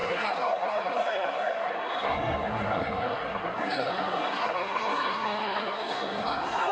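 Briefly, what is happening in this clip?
Basketball game sound in a large hall: the ball bounced on the hardwood court in a run of dribbles early on, under voices of players and bench calling out throughout, with scattered knocks of play on the court.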